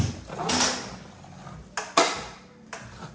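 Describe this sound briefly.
Drywall knife clacking and scraping against a mud pan while loading joint compound.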